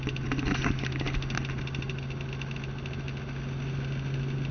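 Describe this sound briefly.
Light helicopter's engine and main rotor heard from inside the cabin.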